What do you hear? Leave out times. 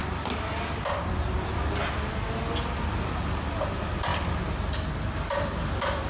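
Hammer strikes and clanks on the steel fittings of a level-crossing warning post being dismantled.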